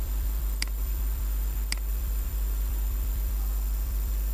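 Steady low electrical hum and hiss of the recording setup, with two sharp mouse clicks about a second apart near the start.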